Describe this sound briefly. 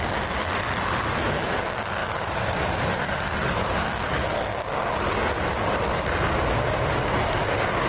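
Military fighter jet engines (F-35 and F-15) running loud and steady as the jets roll and take off.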